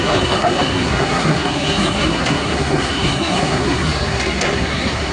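Tracked mobile impact crusher running at work: a steady diesel-driven drone and clatter of machinery, with short high squeals recurring about once a second and a couple of sharp knocks.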